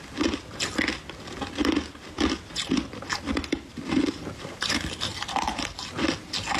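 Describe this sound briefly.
Crushed ice being bitten and chewed close to the microphone.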